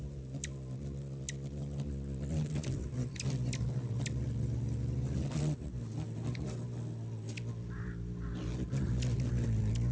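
Hummingbirds hovering close at a hand-held feeder: the steady low hum of their beating wings, with short high chips and ticks scattered over it.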